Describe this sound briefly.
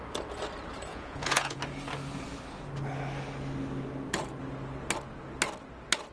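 Small steel parts of a hammer-shotgun lock handled and tapped against a metal vise during reassembly: a few clicks.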